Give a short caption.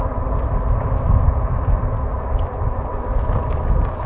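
Wind buffeting the camera microphone on a moving e-bike, a steady low rumble with a faint, steady high whine.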